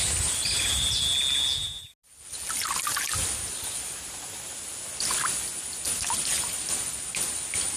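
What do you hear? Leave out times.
Small splashes and trickling in shallow swamp water as a fishing rod tip and live bait are worked at the surface.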